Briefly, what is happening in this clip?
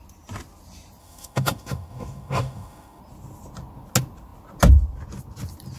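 Plastic dashboard trim being pried and handled with a plastic trim removal tool: scattered clicks, knocks and plastic snaps with scraping and rustling between them.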